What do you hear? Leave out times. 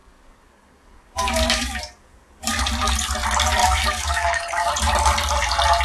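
Liquid poured from a glass bottle.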